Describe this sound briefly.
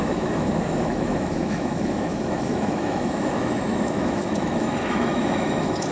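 Handheld gas torch burning with a steady roaring hiss as its flame heats the knife-punctured aluminium panel of a refrigerator's freezer evaporator for aluminium welding, with a few faint clicks.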